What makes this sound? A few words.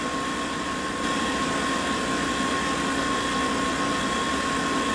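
DC motor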